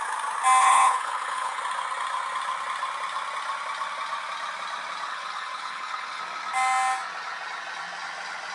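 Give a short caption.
MZ analog sound module in a Roco TT-scale model of the ČSD 'Brejlovec' diesel locomotive, playing a diesel engine sound through its tiny speaker while the model runs on pulsed power: thin and without bass, its pitch slowly rising and falling.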